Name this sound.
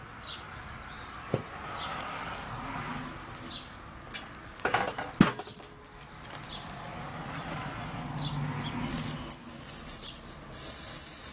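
grilling chicken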